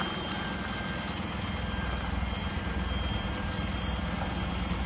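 Daihatsu Hijet mini truck's 660cc three-cylinder engine idling with a steady low rumble.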